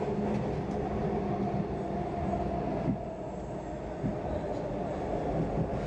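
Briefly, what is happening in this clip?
Rapid-transit train running on an elevated line, heard from inside the car: a steady rumble of wheels on rail with a humming drone.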